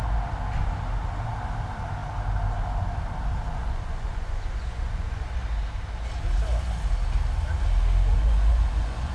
all the mornings of the ... - aug 5 2013 monday 07:26